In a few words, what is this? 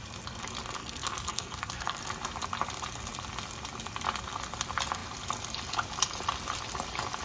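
deep frying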